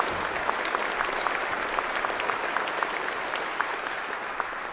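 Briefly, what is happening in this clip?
Concert-hall audience applauding.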